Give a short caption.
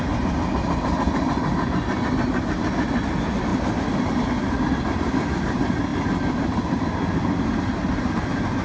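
Cars of a mixed freight train (covered hoppers, lumber flatcars, boxcars) rolling past: a loud, steady rumble of steel wheels on rail.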